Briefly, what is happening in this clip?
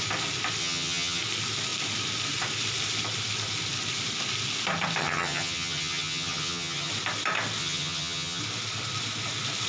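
Tomato marinara sauce sizzling in a frying pan while a wooden spoon stirs it, scraping across the pan in several short strokes.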